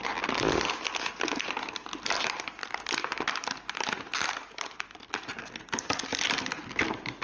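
Thin clear plastic packaging crinkling and crackling in the hands as a small toy figure is worked out of it, in dense irregular crackles.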